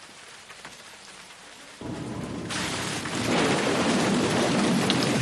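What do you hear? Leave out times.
Rain.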